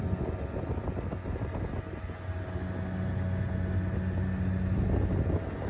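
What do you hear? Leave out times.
A boat's outboard motor running steadily while underway, with wind buffeting the microphone and water rushing past the hull.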